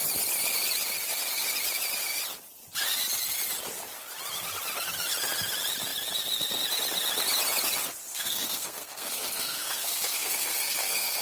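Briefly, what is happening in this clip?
Brushed electric motors and gear drivetrains of 1/10-scale RC rock crawlers (an Axial AX10 and an Axial Wraith) whining under load in snow. A high-pitched whine rises and falls in pitch with the throttle over a steady hiss, and cuts out briefly several times.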